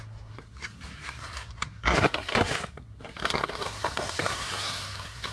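Plastic fertilizer bag crinkling as it is handled and tipped, loudest about two seconds in, then Scotts Turf Builder Weed & Feed granules pouring into a plastic hand-held spreader's hopper as a dense run of small ticks.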